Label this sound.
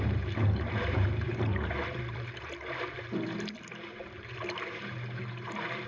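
paddling splash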